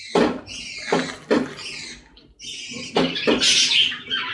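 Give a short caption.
Spatula stirring a thick, wet mixture of yogurt, onion paste and mutton pieces in a nonstick pan.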